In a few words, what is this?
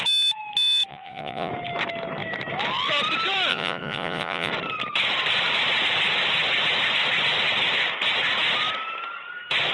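siren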